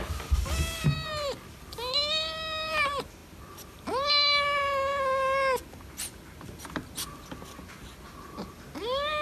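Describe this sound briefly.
A kitten meows repeatedly from inside a plastic pet carrier, five meows in all.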